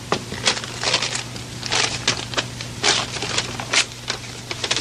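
A paper letter being handled: paper rustling and crinkling in short, irregular strokes, over a steady low hum.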